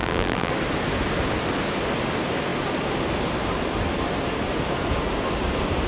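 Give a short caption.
Steady roar of rough surf breaking, an even rushing noise with no let-up.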